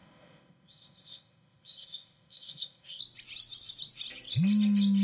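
Small birds chirping and tweeting in many short high calls. Near the end a loud steady electric buzz starts, rising quickly in pitch as it begins, and lasts about a second.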